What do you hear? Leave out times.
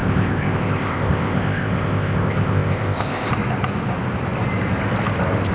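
A steady low engine drone under a constant wash of wind and water noise.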